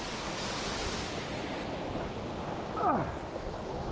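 Morans Falls pouring down, a steady rush of falling water. About three seconds in, a brief cry slides steeply down in pitch over the noise.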